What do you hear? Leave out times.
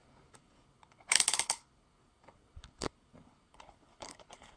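Irregular clicks, taps and scrapes of plastic and metal parts being handled as a scope and bipod are fitted onto an airsoft sniper rifle's rail mounts.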